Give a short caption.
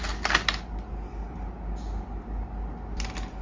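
Packaging being handled: crinkling and rustling with sharp clicks, in two spells.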